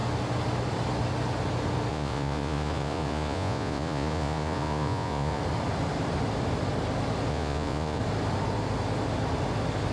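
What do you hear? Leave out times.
Robin DR400 light aircraft's piston engine and propeller running steadily in flight, heard from inside the cockpit as an even drone with a low engine hum.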